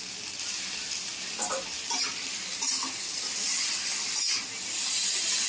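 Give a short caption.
Chow mein noodles sizzling in a hot wok with egg and vegetables as they are tossed with a metal spatula. The spatula scrapes and knocks against the pan several times.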